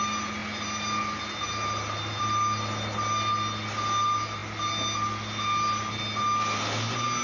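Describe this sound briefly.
A truck's reversing alarm beeps over and over at one steady pitch while the diesel engine of a tractor unit runs at low revs, backing a double-container trailer.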